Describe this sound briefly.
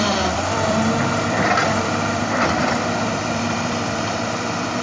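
Hitachi crawler excavator's diesel engine running steadily, its note dipping briefly a few times.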